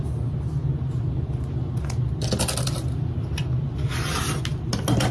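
A rotary cutter scraping through cotton fabric layers along an acrylic quilting ruler in short passes, the last trimming cut on a pinwheel quilt block. Near the end come a couple of sharp knocks as tools are set down on the cutting mat.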